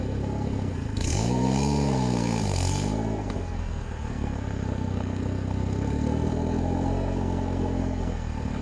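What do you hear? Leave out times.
Turbocharged Honda Civic four-cylinder engine running steadily at low revs.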